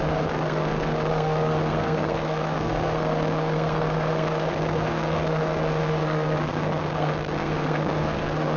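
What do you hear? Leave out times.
Motorcycle engine running at a steady cruise.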